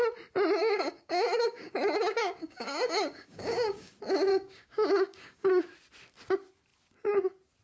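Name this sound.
laughter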